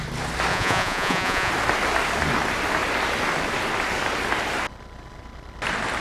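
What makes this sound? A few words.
applause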